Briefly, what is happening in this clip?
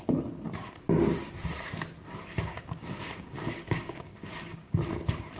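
A hand mixing and beating wet bread dough in a plastic bowl, making a run of irregular wet slaps and clicks.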